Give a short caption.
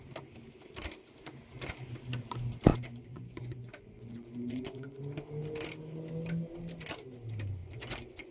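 Many small metallic clicks and ticks as a two-prong transfer tool lifts stitches and sets them onto the metal needles of a domestic knitting machine. The carriage is run across the needle bed in three loud rushing passes.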